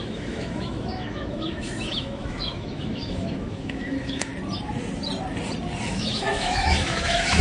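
Birds chirping faintly in the background, with a single sharp click about four seconds in and a brief louder rumble near the end.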